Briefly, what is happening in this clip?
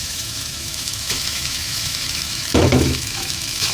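Fried rice sizzling in a nonstick frying pan while it is stirred with a wooden spatula and scrambled egg is tipped in from a bowl. A single sharp knock on the pan.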